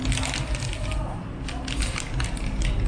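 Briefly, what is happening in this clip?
Handling noise of a new Dell G7 15 laptop being unwrapped and opened: rustling with many short clicks and knocks, over a low steady hum.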